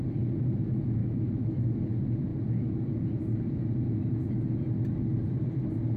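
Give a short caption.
Airliner cabin noise on the approach to landing.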